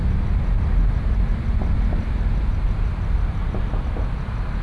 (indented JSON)
{
  "title": "台東市馬卡巴嗨公園 - Sitting on the beach",
  "date": "2014-01-16 18:18:00",
  "description": "Sitting on the beach, Sound of the waves, People walking, Near the temple of sound, The distant sound of fireworks, Binaural recordings, Zoom H4n+ Soundman OKM II ( SoundMap2014016 -25)",
  "latitude": "22.75",
  "longitude": "121.16",
  "timezone": "Asia/Taipei"
}